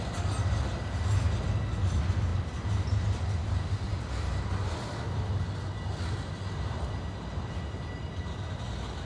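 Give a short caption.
Double-stack intermodal well cars of a long freight train rolling past at close range.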